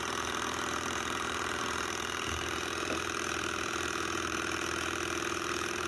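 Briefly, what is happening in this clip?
Bohm HB14 twin-cylinder hot-air Stirling engine running steadily at speed, an even, fast mechanical clatter from its crank linkages and ball bearings, just after being oiled.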